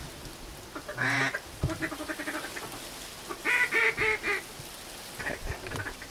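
Short duck and goose calls in several groups: a single call, then a run of four quick notes, then a few more brief notes near the end.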